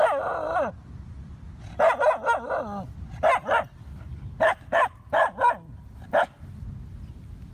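Shiba Inu barking at a snapping turtle: a few barks drawn out into wavering yelps, then a run of seven short, sharp barks about half a second apart.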